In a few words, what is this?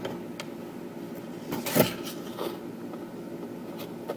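pencil tapping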